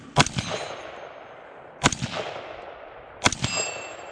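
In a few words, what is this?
rifle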